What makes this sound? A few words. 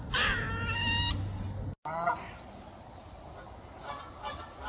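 animal call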